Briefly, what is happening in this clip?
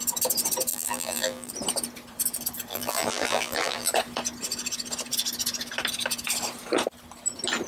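Fingers rubbing and pressing a paper-backed decal down onto a painted metal motor housing: soft crackling, rustling and scraping, with a couple of sharp clicks, over a faint steady hum.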